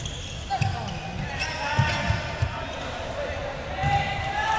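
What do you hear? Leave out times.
Indoor floorball play: frequent sharp knocks and thuds of sticks, ball and feet on the court, with players' shouted calls throughout, echoing in a large sports hall.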